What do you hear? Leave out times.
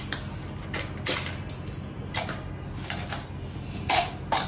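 Small dry pellets rattling and clicking in a clear plastic cup and dropping onto a tile floor as a toddler scoops and handles them.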